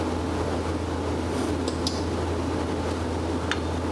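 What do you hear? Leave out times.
Steady low hum of a running TIG welding machine during a small tack weld on a steel pin, with a few faint ticks scattered through it.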